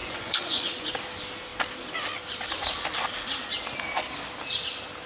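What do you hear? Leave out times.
Cats crunching dry kibble, heard as many small irregular clicks.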